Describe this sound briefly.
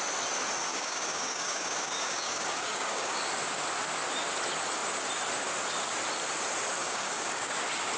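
Insects singing in a steady, high-pitched chorus over a soft, even hiss.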